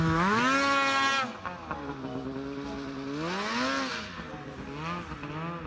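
Polaris Pro RMK 800 snowmobile's two-stroke engine revving up sharply and holding high, then, farther off and quieter, revving up again and falling away as the sled climbs a snowy slope.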